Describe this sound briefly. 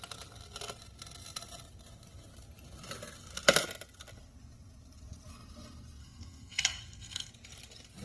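Rusty cast iron tobacco cutter being handled and its lever-arm blade worked: a run of metallic clanks, clicks and scrapes.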